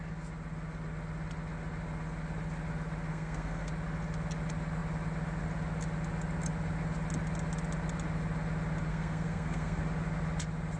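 A combine's diesel engine idling with a steady drone, while a steel pry bar levering a boulder out from between its dual tires makes light clicks and scrapes, more of them in the second half.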